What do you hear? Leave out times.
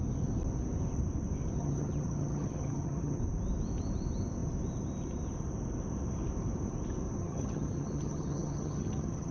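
Steady high-pitched drone of insects in the mangroves, over a constant low rumble of noise.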